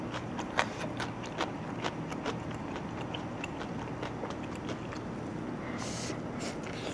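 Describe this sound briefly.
A person eating fried rice: chewing, with frequent small clicks and scrapes of a spoon against the bowl, over a steady low hum.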